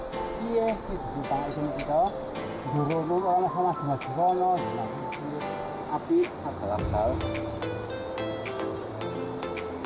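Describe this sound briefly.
Insects droning continuously at a high, steady pitch, with softer wavering sounds lower in pitch coming and going.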